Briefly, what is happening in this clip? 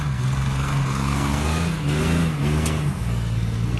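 Pickup truck engine revving hard, its pitch rising and falling again and again as the truck spins donuts in a dry dirt field.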